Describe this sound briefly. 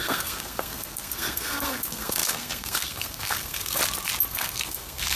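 Footsteps, a run of soft irregular steps, with faint voices talking now and then in the background.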